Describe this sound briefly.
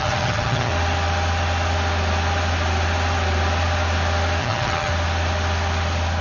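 Engine of a tracked crawler mobile-home mover running steadily with a loud low hum.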